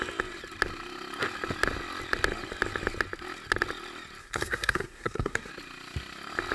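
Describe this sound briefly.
Off-road motorcycle engine running and revving up and down as the bike picks its way along a rough trail, with frequent sharp knocks, scrapes and rattles as the bike jolts over rocks and ruts.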